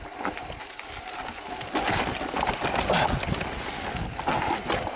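Mountain bike riding down a rough, rutted dirt forest trail: the tyres run over ruts and roots, and the bike rattles and knocks constantly and unevenly.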